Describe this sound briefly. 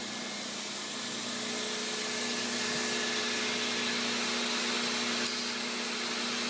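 Table-mounted router running steadily at speed.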